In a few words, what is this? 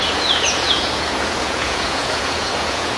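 bird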